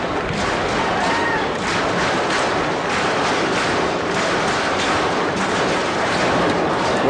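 Baseball crowd in the stands making a loud, steady din of many voices, with claps and shouts mixed in throughout.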